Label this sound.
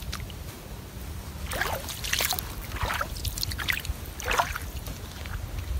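footsteps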